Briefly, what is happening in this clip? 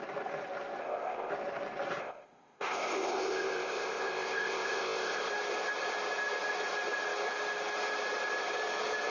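Countertop blender chopping fresh chilies, garlic and cilantro in lime juice and sugar syrup into a sauce.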